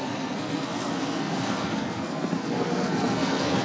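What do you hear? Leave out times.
Tram running past on its rails: a steady rumble of wheels and running gear that grows slightly louder.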